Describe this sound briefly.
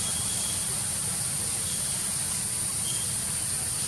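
Steady high-pitched drone of insects in tropical woodland over a low steady hum, with a few brief high whistle-like tones.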